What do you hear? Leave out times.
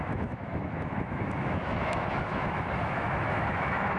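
Airbus A321-231's twin IAE V2500 turbofan engines at takeoff thrust.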